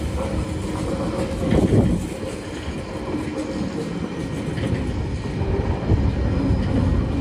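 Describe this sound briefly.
Freight train wagons rolling past close by: a steady rumble and clatter of steel wheels on the rails, with a few louder bangs along the way.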